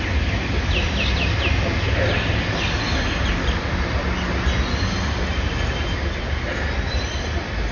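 Outdoor background with a steady low rumble, and a quick run of short, falling bird chirps about half a second in, with a few more shortly after.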